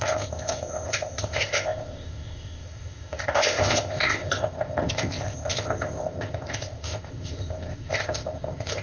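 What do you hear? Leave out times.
Plastic ball rolling around the track of a yellow tiered cat ball tower, with a rumbling roll and many irregular clicks and rattles as kittens bat it and it knocks against the plastic.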